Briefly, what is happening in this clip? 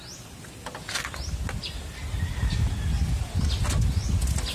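Licence plate and its plate holder being handled and pushed onto the bullbar's plate mount: scattered sharp clicks and knocks over a low handling rumble.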